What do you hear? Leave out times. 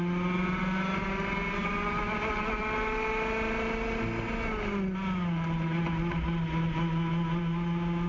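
Racing kart engine heard up close from on board, its pitch climbing steadily as the kart accelerates and falling sharply each time the driver lifts for a corner, several times over.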